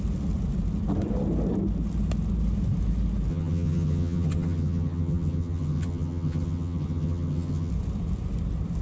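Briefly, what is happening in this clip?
Steady low road and engine rumble inside a moving car, with the windshield wipers on an intermittent setting.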